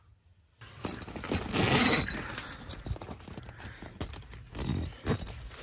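Near quiet for about a second and a half, then irregular rustling, scuffing and small knocks of fabric being handled, loudest about one and a half seconds in: someone moving against the canvas tent wall toward the door.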